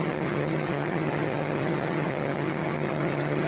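Steady drone of a ship's machinery: an even rushing noise with a constant hum that does not change.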